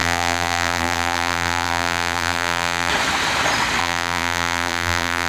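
Steady rain falling, with runoff water streaming across gravel, a constant even hiss.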